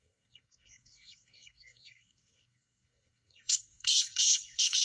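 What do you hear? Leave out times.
Black francolin (black partridge) calling.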